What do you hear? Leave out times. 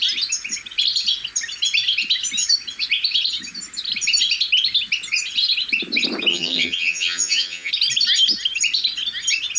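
European goldfinch twittering: a dense, unbroken run of quick, high chirps and trills.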